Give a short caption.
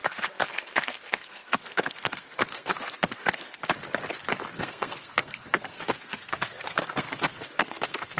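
Running footsteps on a rocky dirt trail: quick, uneven crunches and scuffs of shoes on stones and gravel at a steady running pace.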